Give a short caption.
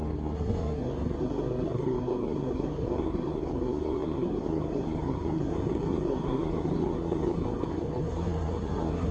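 Motor vehicle driving at a steady cruising speed: a continuous engine drone with road and wind noise. Its hum shifts in pitch a few times.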